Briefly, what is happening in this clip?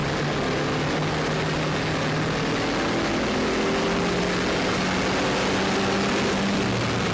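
Lotus Elise engine heard from inside the car on a fast track lap, its revs climbing and dropping again and again through acceleration, gear changes and braking.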